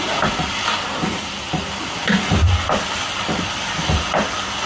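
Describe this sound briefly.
A wooden spoon stirring minced meat and onions frying in a stone-coated pot, with a steady sizzle and irregular knocks of the spoon against the pot. The raw mince is just beginning to cook.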